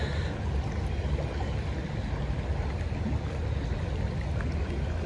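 Shallow creek water flowing steadily, a continuous rushing with a low rumble underneath.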